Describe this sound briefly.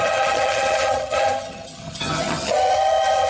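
Four-inch three-chime Lonergan steam whistle on a Disney steam locomotive blowing several long blasts: a chord of three steady tones over a hiss of steam. The whistle cuts off briefly between blasts and slides up into pitch as each new blast opens.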